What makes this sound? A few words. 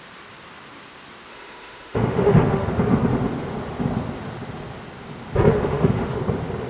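thunderstorm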